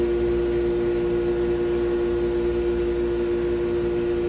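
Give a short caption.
Steady droning tone held on one low pitch with overtones, a sustained soundtrack drone that slowly fades.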